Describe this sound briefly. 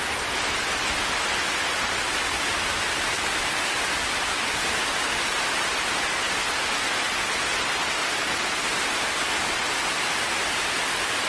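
Heavy rain falling steadily on forest foliage and a paved path: an even, unbroken hiss.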